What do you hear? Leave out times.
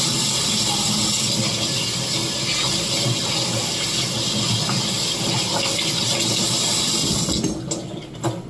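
Tap water running steadily into a sink as hands are washed under it.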